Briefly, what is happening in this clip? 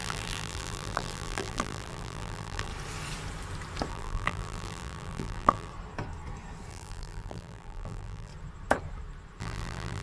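Beef chunks and tomato paste sizzling in oil in a frying pan as a spatula stirs them, with scattered sharp clicks and pops.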